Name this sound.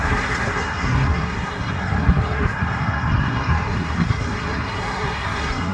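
car horn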